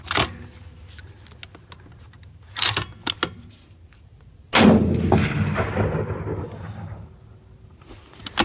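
A Remington 700 in .308 fires a single shot about four and a half seconds in, a sharp report that trails off over two to three seconds. Before the shot come a few metallic clicks as the bolt is worked.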